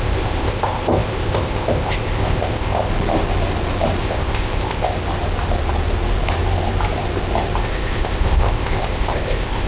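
Boxer dog chewing on a raw fish: irregular small clicks and smacks, a few a second, over a low steady hum.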